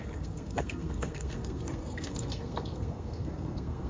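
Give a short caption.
Calico cat chewing and crunching dry kibble mixed with wet food, many small crisp crunches at an irregular pace. A steady low rumble sits underneath.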